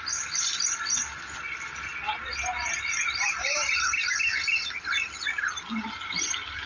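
Small birds chirping and twittering: a dense run of short, quick chirps, busiest in the middle.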